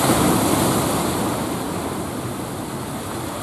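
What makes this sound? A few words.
ocean waves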